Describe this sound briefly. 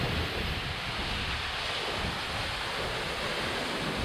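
Roar of a tall waterfall, about 100 m high, heard from right behind the falling water: a loud, dense, unbroken rush. Spray and air pushed by the falls buffet the microphone in irregular low gusts.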